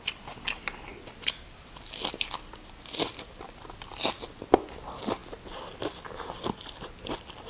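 Close-miked eating of fresh shrimp spring rolls in rice paper with lettuce: irregular wet mouth clicks and smacks with crisp crunches of lettuce as they are bitten and chewed.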